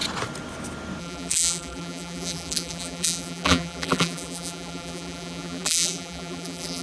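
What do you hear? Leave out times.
Hinderer XM-18 3-inch Wharncliff folding knives on bearing pivots being flipped open and closed one after another, the blades snapping into place with sharp metallic clicks.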